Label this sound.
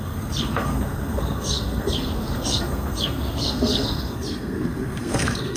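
bird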